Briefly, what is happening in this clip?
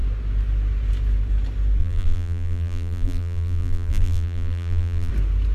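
Range Rover running at low speed, heard from inside the cabin: a steady low rumble of engine and road noise with a constant hum over it and a few faint clicks.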